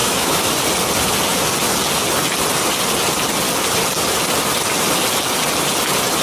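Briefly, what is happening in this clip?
Steady rainfall: an even hiss with scattered individual drops ticking.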